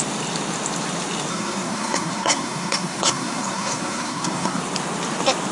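A metal utensil clinking against a small frying pan: four sharp knocks in quick succession, then one more near the end, over a steady background hiss.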